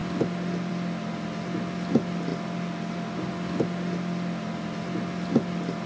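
Minivan windshield wipers sweeping, a short thump about every second and three-quarters over the steady hum of the running van, heard from inside the cabin.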